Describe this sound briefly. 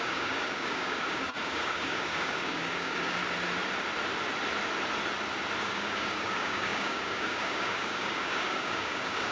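Long freight train of loaded hopper wagons, hauled by two electric locomotives, rolling steadily past with a constant rumble of wheels on rails and a steady high whine above it.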